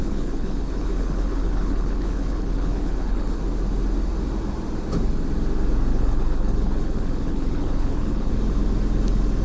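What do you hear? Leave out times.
Car engine idling steadily, heard from inside the cabin.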